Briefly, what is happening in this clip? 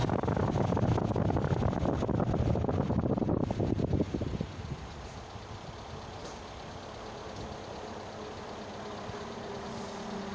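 Road and wind noise with engine hum from a moving vehicle, recorded from on board. It drops markedly about half-way through as the vehicle slows.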